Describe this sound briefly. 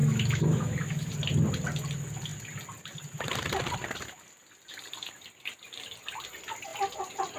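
Water splashing and dripping as a pet lory is dunked in a basin of water and lifted out.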